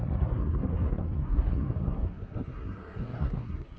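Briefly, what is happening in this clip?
Wind buffeting the microphone of a handlebar-mounted camera on a moving e-bike.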